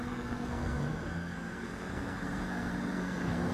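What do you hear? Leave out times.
RC Logger Xtreme quadcopter's motors and propellers whirring in flight, the pitch wavering as the throttle changes.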